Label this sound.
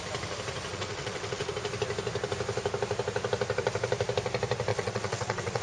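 boat engine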